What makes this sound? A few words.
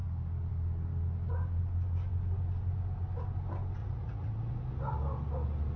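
truck engine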